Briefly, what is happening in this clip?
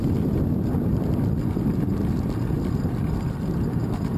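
Wind buffeting the microphone of a GoPro Hero 2 mounted on a moving bicycle's handlebars: a steady, low rumbling roar, with road noise from the ride mixed in and a few faint clicks.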